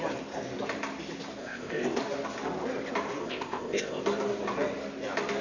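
Indistinct voices talking in a hall, with a few short sharp clicks scattered through.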